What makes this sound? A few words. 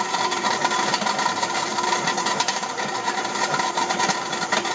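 blender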